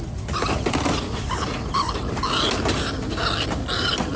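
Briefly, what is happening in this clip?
A trapped rat squealing in short, repeated squeaks.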